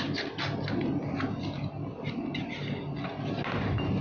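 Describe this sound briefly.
Scissors cutting medicine blister strips, with the crinkle and rustle of foil and plastic packaging being handled between cuts.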